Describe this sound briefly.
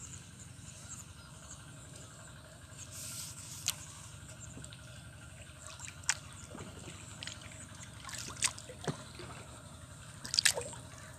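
A handful of short, irregular water splashes and drips over a steady low background rumble.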